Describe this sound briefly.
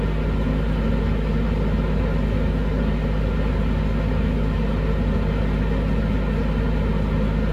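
Laminar flow hood's blower running steadily, a loud even rush of air with a low hum.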